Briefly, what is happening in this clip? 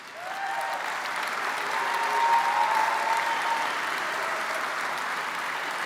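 A large seated audience applauding.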